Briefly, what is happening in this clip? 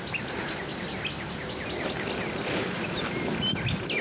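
Wild songbirds singing.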